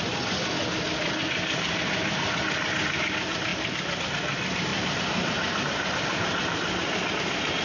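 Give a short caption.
Steady engine and running noise heard from aboard a moving vehicle.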